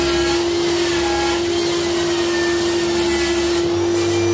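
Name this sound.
machine hum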